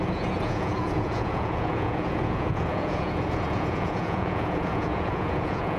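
Steady road and engine noise of a car driving at motorway speed through a road tunnel, heard from inside the cabin.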